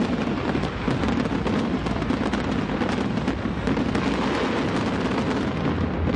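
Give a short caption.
Fireworks display at full barrage: many overlapping bangs and crackles merge into one continuous din.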